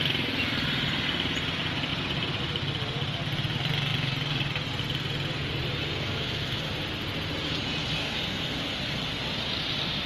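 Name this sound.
road roller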